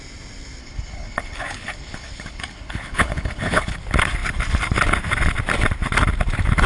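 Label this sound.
handling noise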